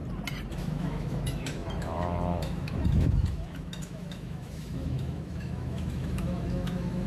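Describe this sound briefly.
Scattered light clinks and taps of china plates, a soup bowl and a spoon while someone eats at a table, over a low steady hum.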